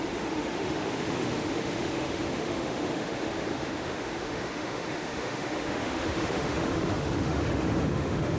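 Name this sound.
ocean waves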